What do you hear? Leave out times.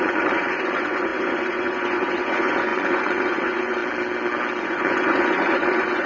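AM radio static: a steady, loud hiss from a tabletop radio's speaker tuned to 1000 kHz AM, with a faint low steady hum underneath.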